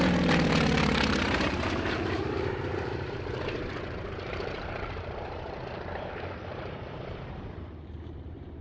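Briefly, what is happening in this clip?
Piston-engined WWII warplanes making low passes.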